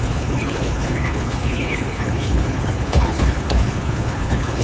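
Steady outdoor background noise with a low rumble, a few faint high chirps about a second in, and some light clicks later on.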